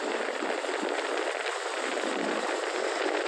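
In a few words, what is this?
wind noise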